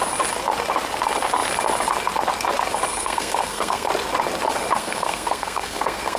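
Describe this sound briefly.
Horse hooves clip-clopping continuously, many short knocks overlapping.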